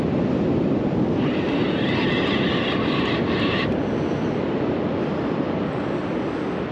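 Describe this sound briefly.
Spinning reel being cranked to retrieve a line, its gears whirring in two spells, over a steady rumble of wind and surf on the microphone.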